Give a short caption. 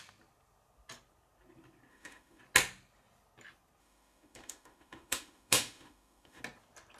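K'nex plastic rods and connectors being snapped together and handled: irregular sharp plastic clicks.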